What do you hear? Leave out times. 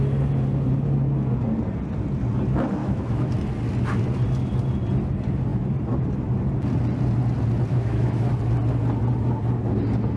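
Late model stock car V8 engine idling steadily, with no revving, and a few short sharp clicks over it.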